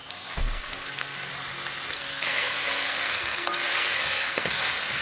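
Food frying in a hot pan with a steady sizzle that grows louder about two and a half seconds in. A single knock sounds about half a second in.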